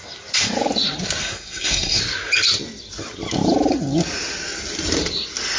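Domestic pigeons in a wooden loft box cooing and flapping their wings. A sharp knock comes about half a second in, and a low, wavering coo sounds around the middle.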